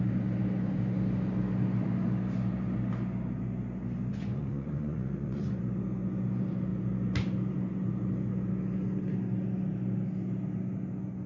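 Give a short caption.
Steady low mechanical hum of a running motor, holding a constant pitch, with a few faint clicks.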